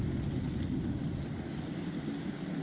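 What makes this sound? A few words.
wind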